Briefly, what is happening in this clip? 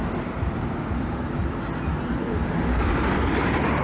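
Street traffic: cars passing on a town road, three passes rising and fading over a steady low rumble.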